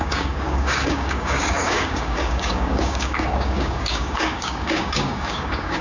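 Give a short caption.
Close-miked chewing of a mouthful of braised pork belly and stir-fried vegetables: soft crunches and wet mouth clicks.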